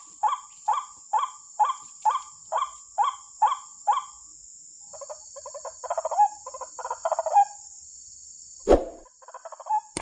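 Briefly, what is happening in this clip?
White-breasted waterhen calls.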